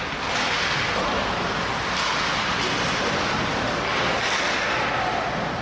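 Ice hockey play on a rink: skate blades scraping and hissing on the ice four times, each scrape starting sharply, with faint knocks of sticks and puck.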